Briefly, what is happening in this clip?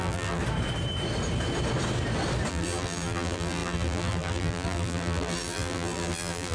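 Freight cars of a mixed freight train, boxcars, a hopper and tank cars, rolling steadily past: a continuous rumble and clatter of wheels over the rails, with a few brief high wheel squeals.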